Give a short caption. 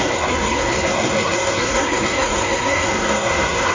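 Bell 212's twin-turbine engines running at ground idle, heard from inside the cockpit: a steady turbine whine with several high tones over a loud rushing hiss.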